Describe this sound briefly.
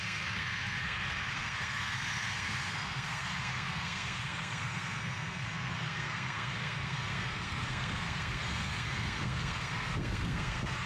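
Twin turbofan engines of A-10 Thunderbolt II jets running steadily on the runway, a continuous loud jet noise.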